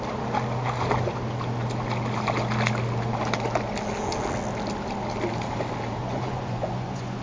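Steady low hum of a small fishing boat's motor running, with scattered light ticks and a brief splash about three and a half seconds in as a fish breaks the surface beside the boat.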